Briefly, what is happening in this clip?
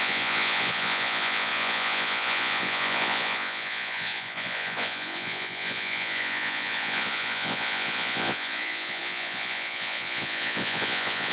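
Milwaukee 13-amp 8-inch metal-cutting circular saw cutting through steel: a continuous loud, high-pitched cutting noise, with the motor's pitch bending down and back up a few times under load.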